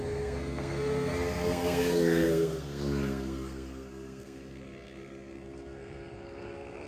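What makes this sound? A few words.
traffic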